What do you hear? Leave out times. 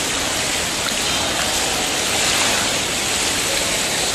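Steady rush of churning, bubbling water in a jacuzzi pool, its jets running.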